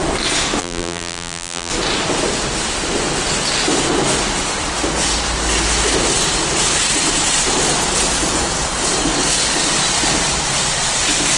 Sounds of various supermarket shopping carts under Riverside Drive Viaduct.
Zoom H6
New York County, New York, United States of America, 10 November 2019, 13:00